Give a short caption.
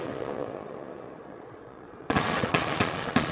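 Aerial fireworks bursting overhead: volleys of rapid, sharp bangs, each volley fading away, with brief lulls between them.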